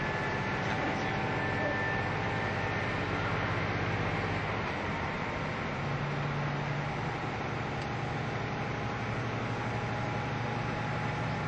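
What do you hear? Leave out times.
Cabin sound of a KiHa 75 diesel railcar running between stations: engine drone with wheel and rail noise.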